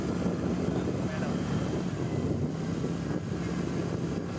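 Motor scooter running steadily while riding, with wind noise on the microphone.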